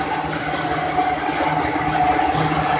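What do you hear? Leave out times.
Paper rustling as a large printed sheet is handled.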